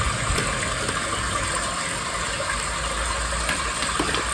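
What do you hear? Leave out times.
Steady hiss of background noise.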